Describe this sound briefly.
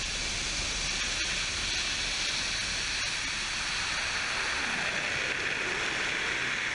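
Helicopter in flight heard from inside the cabin.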